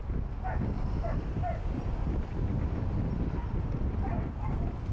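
Wind rumbling on a helmet-mounted camera's microphone while cycling. Short, high-pitched calls or squeaks come in small groups over it, about half a second in, at about a second and a half, and near the end.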